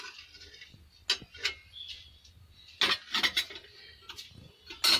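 A metal spoon clinking and knocking against a metal pan in a few short clusters, the loudest clatter near the end, as fried rasgulle are scooped and moved.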